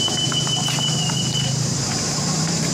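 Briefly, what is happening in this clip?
Steady high-pitched insect drone, with scattered small clicks and taps.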